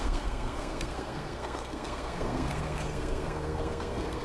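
Low wind-and-water rumble with a few faint clicks. About halfway through, a boat motor's steady hum comes in, rising briefly in pitch and then holding.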